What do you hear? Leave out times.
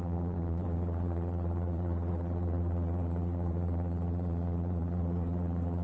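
Robinson R22 helicopter's engine and rotors running steadily during takeoff and climb-out, heard from inside the cockpit as an unbroken low drone.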